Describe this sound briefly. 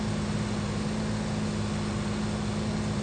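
A steady, unchanging mechanical hum with a strong low note and overtones: an engine or motors running at constant speed.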